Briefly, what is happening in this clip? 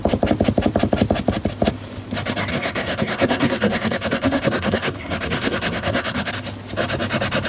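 Yellow felt-tip marker being scribbled rapidly back and forth over a small piece of paper, colouring it in, in long runs of quick strokes with short pauses. Before that come only a few scattered light taps and clicks.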